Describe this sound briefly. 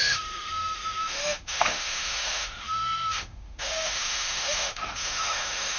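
Motors of a 1:14-scale RC Cat 330D excavator whining as it digs and lifts. The pitch rises and falls with each movement, and the sound cuts out briefly a few times.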